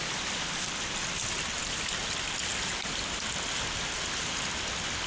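Steady hiss of flowing river water, with a few faint clicks as pliers work a hook out of a small fish's mouth.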